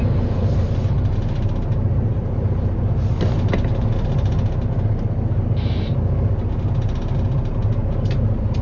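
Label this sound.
boat engine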